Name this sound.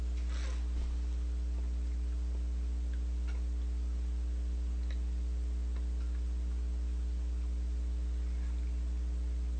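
electrical hum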